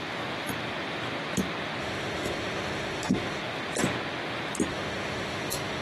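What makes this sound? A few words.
trading cards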